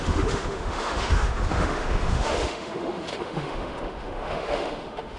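Wind buffeting the microphone over sea water washing around a small boat, with the low rumble of the wind easing about halfway through.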